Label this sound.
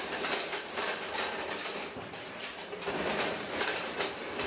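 clattering objects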